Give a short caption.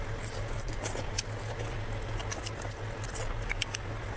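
Close-miked eating of raw marinated giant shrimp: wet sucking, smacking and chewing as the meat is pulled from the shells, with gloved hands peeling them. The result is a constant run of small wet clicks over a steady low hum.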